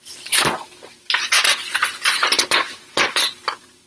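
Pages of a large picture book being turned: paper rustling and sliding, with a few sharp snaps of the page near the middle.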